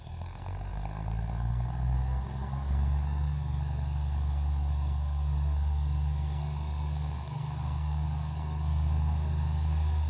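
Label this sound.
diesel locomotive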